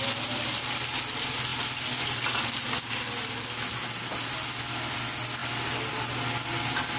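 Finely chopped onion sizzling in hot oil in a metal kadai, with a flat spatula stirring and scraping it against the pan now and then.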